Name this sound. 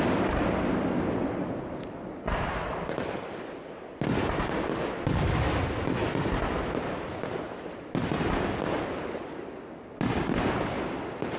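fireworks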